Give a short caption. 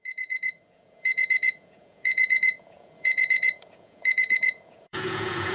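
Small battery alarm clock beeping its alarm.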